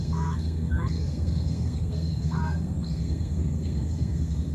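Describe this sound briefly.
Outdoor ambience of bird calls.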